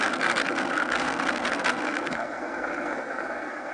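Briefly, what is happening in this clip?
Steady rush of wind and road noise on a camera riding on a racing bicycle in a moving pack.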